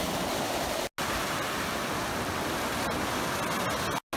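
Small waves breaking and washing in over shallow water on a sandy beach, a steady rush of surf. The sound drops out completely twice, briefly, about a second in and near the end.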